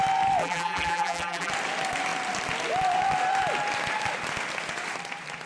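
Audience applauding, a dense patter of many hands clapping that gradually fades out. A high steady tone runs under the clapping and swells briefly twice, about three seconds apart.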